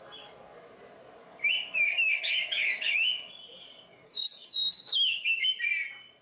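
Caged oriental magpie-robin of the black-breasted local form (kacer dada hitam) singing: two loud phrases of rapid, varied whistled notes, the first starting about one and a half seconds in and the second about four seconds in.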